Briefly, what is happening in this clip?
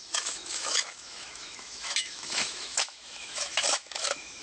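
A metal spade chopping and digging into hard, stony soil.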